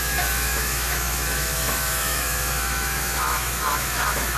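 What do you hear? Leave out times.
Electric dog-grooming clippers buzzing steadily as they shave a large dog's body coat down close.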